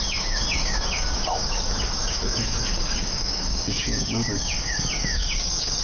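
A steady, high-pitched chorus of insects buzzing in the field, with a bird calling over it in quick runs of falling notes, a few per second, that pause for a moment around the middle. A low rumble of wind on the microphone lies underneath.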